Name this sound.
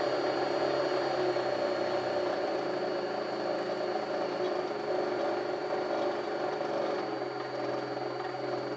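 drill press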